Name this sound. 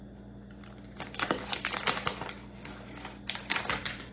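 plastic wrapper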